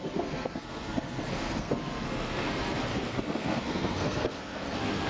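Double-stack container train's well cars rolling past close by: a steady rumble of steel wheels on rail with scattered knocks, and wind buffeting the microphone.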